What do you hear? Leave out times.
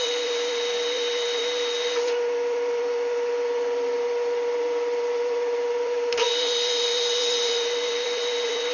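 Small metal lathe running with a steady hum while a tool turns brass stock held in a collet. Three spells of louder, higher cutting noise come while the tool is in the cut.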